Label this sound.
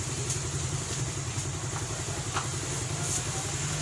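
vehicle engine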